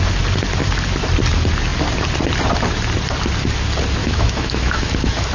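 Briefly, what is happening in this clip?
Steady rain, with many separate drops landing close by at irregular moments over the hiss and a low rumble underneath.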